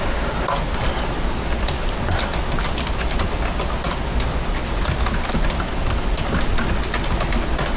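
Typing on a computer keyboard: irregular keystrokes clicking.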